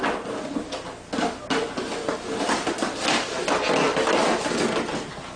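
Empty plastic water jug crinkling and clattering against a tile floor as a puppy mouths and bats it, in irregular bursts that are loudest a little past the middle.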